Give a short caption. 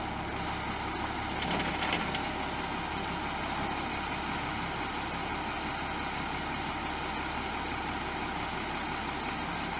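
A 1998 International 4900 bucket truck's DT466 7.6-litre inline-six turbo diesel idling steadily.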